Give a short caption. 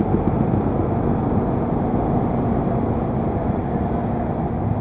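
Motor scooter engine running at low speed in crawling traffic, heard together with the steady rumble of the surrounding cars and motorbikes.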